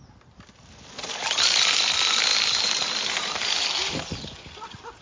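Electric go-kart pulling away and sliding, its hard 3D-printed polycarbonate drift rims on the rear wheels scraping across tarmac with a rough grinding noise and a steady high whine. The sound builds about a second in and fades near the end.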